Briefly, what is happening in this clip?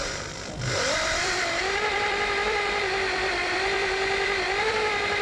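Electric drill boring out a snapped cylinder-head bolt in a Renault F4R engine; the motor's whine sags and wavers in pitch as the bit bites.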